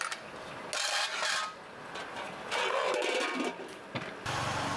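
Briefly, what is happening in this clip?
Scattered clinks and knocks of a metal ladle and utensils against a large aluminium stock pot, over a steady kitchen hum.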